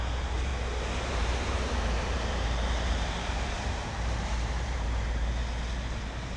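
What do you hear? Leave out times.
Road traffic on a wet, snowy road.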